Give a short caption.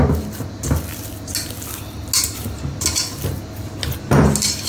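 Semolina bread dough being kneaded by hand in a stainless steel bowl: soft squishing broken by irregular sharp knocks and clinks against the metal bowl, about a dozen of them.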